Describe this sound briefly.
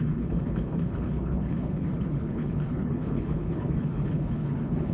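Steady low rumble of a car's engine and tyres on the road, heard from inside the moving car, with a few faint clicks.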